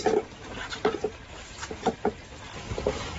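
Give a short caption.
Raw grass carp pieces being slid off a clay dish into an enamel bowl.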